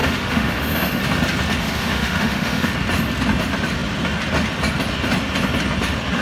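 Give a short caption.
Pakistan Railways express passenger coaches passing close by at speed: a steady rush of wheels on the rails, with a continuous clickety-clack of the wheels over the rail joints.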